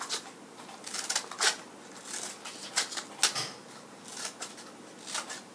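Children's scissors snipping green construction paper: a run of short, crisp snips, irregularly spaced at about two a second, as slits are cut around the edge of a paper circle.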